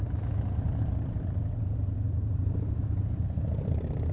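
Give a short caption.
Harley-Davidson V-twin motorcycle engine running steadily at road speed, heard from the bike being ridden, with surrounding traffic.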